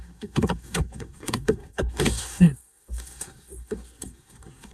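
Fingers working in a dashboard tweeter opening: a rapid run of small plastic clicks, taps and rattles, fainter after about three seconds.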